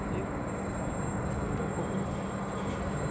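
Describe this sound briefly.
Jet noise from a JF-17 Thunder fighter's Klimov RD-93 afterburning turbofan in flight, a steady rushing rumble that holds its level throughout.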